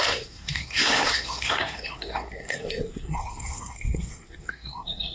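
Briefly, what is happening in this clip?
Shallow canal water splashing and sloshing as a man wades through it and probes with an electric-fishing rod.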